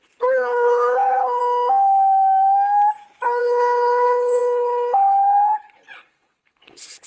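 A paca-hunting hound baying with two long, loud howls at the bank where it is searching, each howl stepping up or down in pitch partway through. A short scratchy noise follows near the end.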